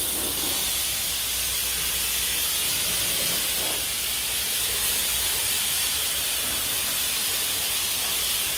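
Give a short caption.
High-pressure washer lance spraying water onto a car's bodywork.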